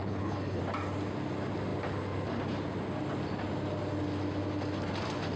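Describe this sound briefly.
Hydraulic demolition excavator working a concrete building with its shear: the diesel engine and hydraulics run steadily, with tones that come and go under load, while concrete cracks, crunches and rubble clatters down in frequent sharp hits.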